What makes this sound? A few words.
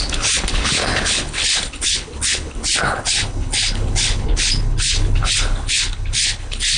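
spray bottle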